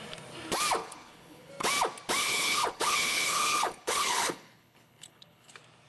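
Power ratchet run in five short bursts, each spinning up to a steady whine and winding down as it stops. It is driving in the hard-to-reach upper bellhousing bolt of a TREMEC transmission.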